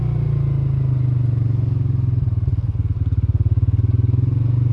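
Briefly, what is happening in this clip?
ATV engine running steadily as the quad rides along a dirt trail.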